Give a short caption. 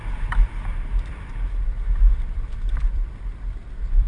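Mountain bike rolling down a dirt forest trail, heard from a helmet camera: a gusty low rumble of wind and ground vibration, with scattered light clicks and rattles from the bike over rough ground.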